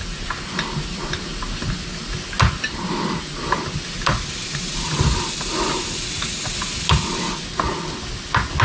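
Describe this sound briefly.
Scattered small metal clicks and knocks of a screwdriver working chainsaw muffler bolts.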